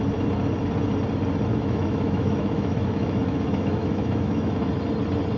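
Metal lathe running at low speed with a steady hum and a constant tone, while a 9/16-inch reamer is run into the bore of a cast flywheel.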